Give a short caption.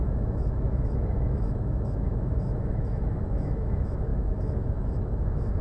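Steady engine and tyre noise heard inside a lorry cab cruising at motorway speed.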